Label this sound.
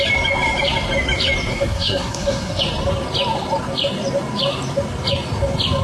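bird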